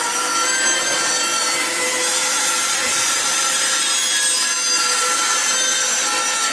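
Spiral blade cold rolling machine running as it rolls steel strip into screw flight. The sound is a steady rasping noise with a few thin, steady high tones running through it.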